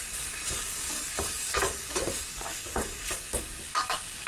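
Chunks of pork belly and vegetables sizzling in sunflower oil in a frying pan, stirred with a utensil that scrapes and knocks against the pan in scattered clicks.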